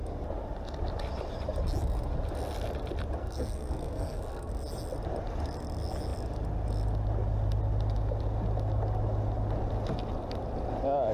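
Steady low rumble of wind and water around a small open boat. From about six and a half seconds in, a deeper steady hum rises for a few seconds and then drops away: the bow-mounted electric trolling motor running, worked from its hand remote.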